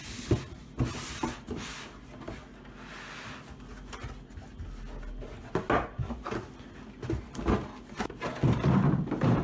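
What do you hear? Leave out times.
Hands handling a cardboard sneaker box on a wooden table: knocks and taps of the box, the lid scraping and lifting off, and bouts of paper rustling and crinkling as the sneakers are uncovered.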